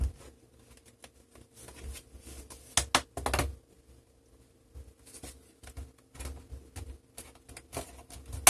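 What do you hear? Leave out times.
Plastic clips of a Dell Inspiron 3793 laptop's case snapping into place as hands press around its edges: an irregular string of sharp clicks and softer knocks.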